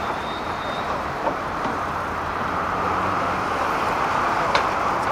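Steady hum of road traffic from a busy city road, with a single short click near the end.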